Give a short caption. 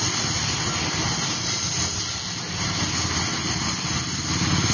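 Oxy-fuel cutting torch burning with a steady hiss as its flame and oxygen jet cut a circle through thick steel plate.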